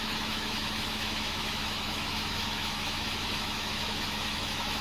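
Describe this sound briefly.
Bandsaw mill running with a steady hum and hiss as its blade saws along a beam of Bayur wood.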